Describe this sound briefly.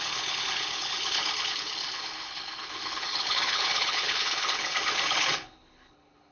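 Turning gouge cutting ambrosia maple on a spinning wood lathe.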